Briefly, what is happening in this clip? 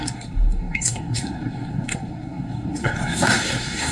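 Wooden chopsticks clicking and scraping against a stainless steel bowl while tossing spicy noodles with young radish kimchi greens, in scattered short clicks.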